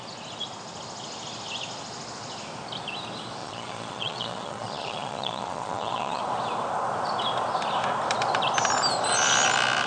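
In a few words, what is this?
ambient noise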